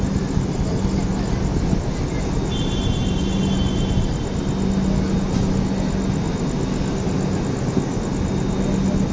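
Steady rumble and hum of a train heard from a coach door, the train standing or barely creeping. A low hum swells and fades, and a brief high tone sounds about three seconds in.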